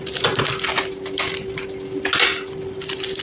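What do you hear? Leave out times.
Plastic instant-noodle seasoning sachets crinkling and tearing as they are opened and emptied over a plate of noodles.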